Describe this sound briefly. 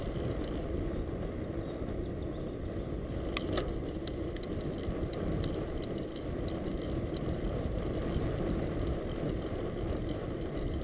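Steady wind and road rumble on an action camera's microphone as a bicycle rolls along a street.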